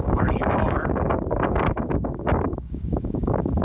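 Wind buffeting the microphone: a loud, gusting rumble that keeps rising and falling.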